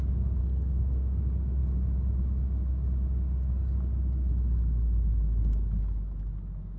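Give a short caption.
Car interior road noise.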